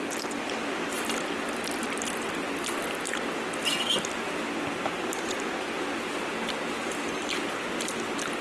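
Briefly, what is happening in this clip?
Eating by hand from a steel plate: fingers picking fish off the bone and mixing rice, with many small sharp clicks of fingers on the steel and chewing, over a steady background hum.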